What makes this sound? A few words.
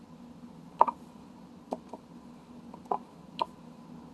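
drill pen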